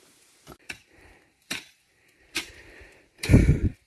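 A hoe chopping into dry, hard ground: about five separate strikes roughly a second apart, the last one near the end the loudest, with a deep thud.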